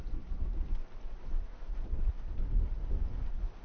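Wind buffeting the microphone in gusts of around 20 to 25 miles an hour: a loud, uneven low rumble.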